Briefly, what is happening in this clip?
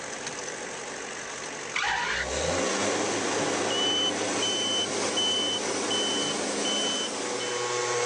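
Wood-Mizer portable band sawmill's engine running steadily.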